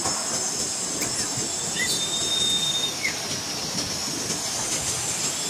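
Steady high-pitched insect chorus drone, with a thin whistle-like tone held for about a second, twice, and a few short falling chirps.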